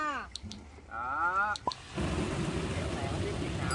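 Water from a garden hose gushing in a steady rush onto an inflatable pool float as it is being filled, starting about halfway through after two short bursts of voice.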